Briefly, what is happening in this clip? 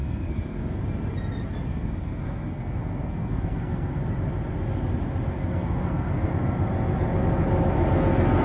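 Passenger coaches rolling slowly past on the rails as the train pulls into a station.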